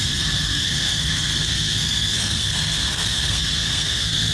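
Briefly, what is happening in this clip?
Steady, high insect drone over a low rumble.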